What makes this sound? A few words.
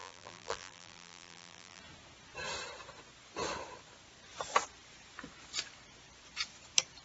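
pencil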